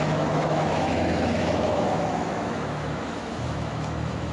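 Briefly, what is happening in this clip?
Road traffic passing close by.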